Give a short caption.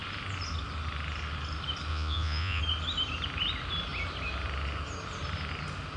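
A chorus of swamp frogs calling at night after rain: many overlapping croaks and chirping calls over a steady trill.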